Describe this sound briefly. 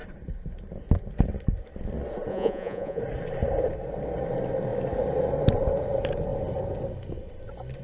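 Underwater sound picked up by a camera on a speargun.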